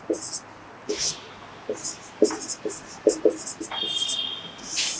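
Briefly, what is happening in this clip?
Felt-tip marker writing on a whiteboard.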